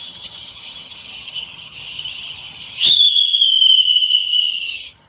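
Gillende keukenmeid, a small Category 1 whistling firework: after lighting, its fuse hisses for a few seconds, then it lets out a loud shrieking whistle that falls slightly in pitch for about two seconds and cuts off suddenly.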